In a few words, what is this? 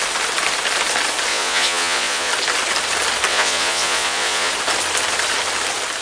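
rain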